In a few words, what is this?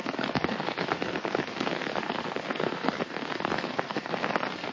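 rain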